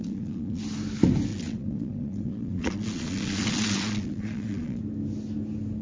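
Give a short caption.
Rustling and handling noise that comes and goes.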